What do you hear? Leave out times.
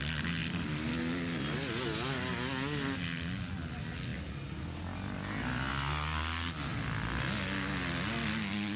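Motocross bikes racing past, engines revving up and falling back over and over as riders shift and throttle on and off, with several bikes going by.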